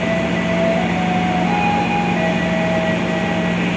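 Steady low drone of a diesel passenger train idling at a station platform, with a few faint held tones stepping up and down in pitch over it.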